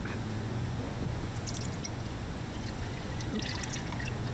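Milk poured from a glass onto a shallow plate, splashing and overflowing the rim. The faint crackly splashing comes mostly in the second half, over a steady low hum.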